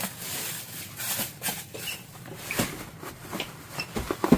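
Plastic bag crinkling and cardboard rustling as a picture frame is pulled from its wrapping and hands dig into a cardboard box, in scattered short rustles and clicks. A louder bump comes near the end.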